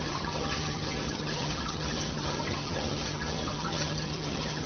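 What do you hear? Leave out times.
Hands kneading bread dough on a countertop: soft squishing and patting over a steady hiss.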